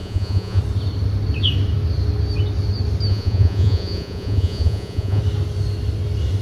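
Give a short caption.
Small birds chirping with short, high, repeated calls and quick falling whistles, scattered irregularly over a steady low rumble.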